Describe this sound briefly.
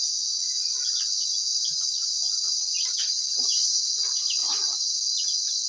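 A steady, high-pitched insect chorus, with scattered light clicks and knocks of bamboo sticks being handled and fitted together.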